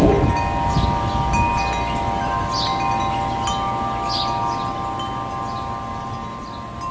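Metal tube wind chimes ringing in the breeze: tubes are struck now and then and hold long, overlapping tones. Wind rumbles on the microphone underneath, and the whole sound slowly fades.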